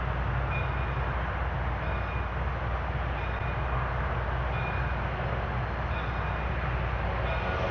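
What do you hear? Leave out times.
1920 Baldwin 0-6-0 steam locomotive standing with its train, venting steam: a steady hiss over a low rumble, with short faint high tones now and then.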